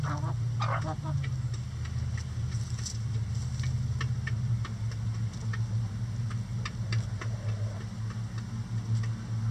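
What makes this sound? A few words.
rooster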